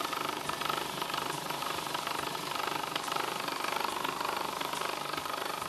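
Electric food processor motor running steadily, blending pumpkin into a purée.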